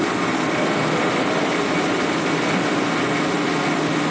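Benchtop metal lathe running steadily with its chuck spinning and the power crossfeed engaged, giving an even motor-and-gear whir with a faint high whine.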